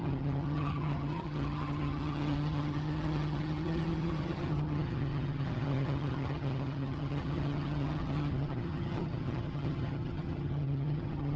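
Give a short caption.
Fiat Uno Turbo i.e.'s turbocharged four-cylinder engine pulling hard, heard from inside the cabin, running at fairly steady revs.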